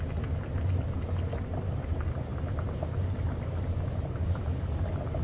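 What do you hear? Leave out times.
A pot boiling on the stove, bubbling and crackling steadily over a low hum.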